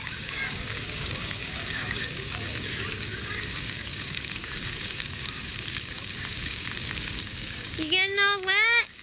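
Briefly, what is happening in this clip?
Splash-pad fountain jets spraying and splattering onto wet pavement, a steady hiss.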